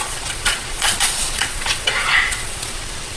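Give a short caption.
Keystrokes on a backlit computer keyboard.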